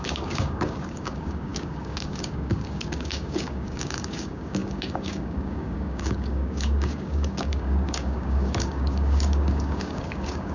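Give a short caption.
Hands squeezing, folding and pressing blue slime mixed with small foam beads, making a steady stream of sharp little clicks, pops and crunches.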